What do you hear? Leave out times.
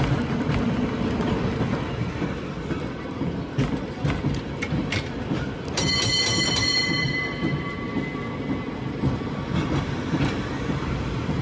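A San Francisco cable car rolling along its track, heard from on board: a steady low rumble with frequent clicks and rattles.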